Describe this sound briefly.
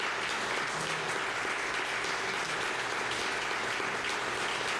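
Audience applauding steadily: many hands clapping at once in a hall.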